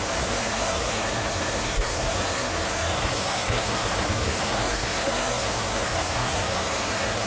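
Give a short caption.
Steady rushing of the River Moy's fast, broken water through the Ridge Pool below its weirs, an even hiss and rumble without change.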